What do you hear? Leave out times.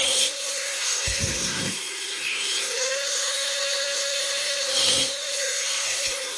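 Dremel rotary tool with a cutoff wheel spinning up to a steady high whine and grinding a notch into the lip of a metal pistol magazine in several short passes.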